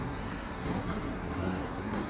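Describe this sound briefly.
Steady rushing noise of an indoor tennis hall, with a few faint knocks of a tennis ball being struck during a rally.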